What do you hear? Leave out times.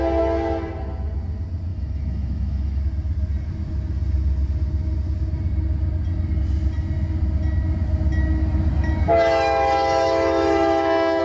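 Diesel freight locomotive approaching with a low rumble that grows steadily louder.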